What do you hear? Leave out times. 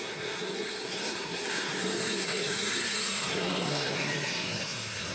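A motor vehicle passing.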